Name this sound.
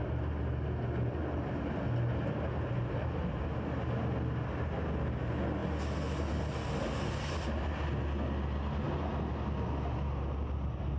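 truck engine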